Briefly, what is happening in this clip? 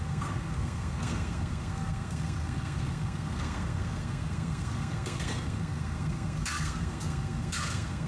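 Commercial kitchen background noise: a steady low machine drone with a faint thin whine, broken by occasional short clinks and clatters of utensils and cookware.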